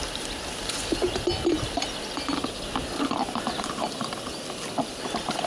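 A tethered horse working at its rope knot on a birch trunk with its mouth. Faint, scattered clicks, rubs and creaks of rope and tack.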